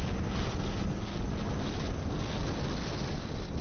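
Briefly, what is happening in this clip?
Wind buffeting the microphone over the engine and road noise of a 1930 Ford pickup rat rod driving along at cruising speed.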